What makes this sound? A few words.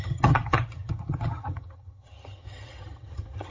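football helmet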